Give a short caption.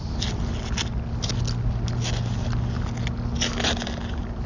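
Garden trowel scraping into loose soil and hands pushing dirt over planted bulbs: irregular small scrapes, crunches and crackles of crumbling earth.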